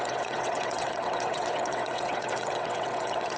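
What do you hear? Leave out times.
Steady hum and water-flow noise of an aquarium's pumps running as they circulate the tank water.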